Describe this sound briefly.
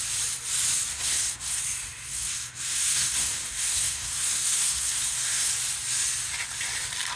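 Hands rubbing white tissue paper down onto an inked gel printing plate.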